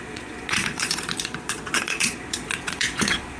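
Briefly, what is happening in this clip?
Clicks, taps and rattles of small die-cast and plastic toy vehicles being handled and moved about on a wooden tabletop.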